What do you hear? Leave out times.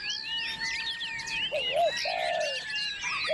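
Dense chorus of songbirds chirping and whistling, with a dove cooing over and over in low paired notes underneath.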